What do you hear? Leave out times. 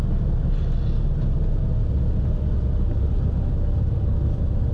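Douglas DC-3's piston radial engine running steadily after start, its propeller turning. It is heard from inside the cabin as a loud, even, deep rumble.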